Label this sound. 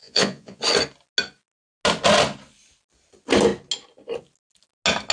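meat grinder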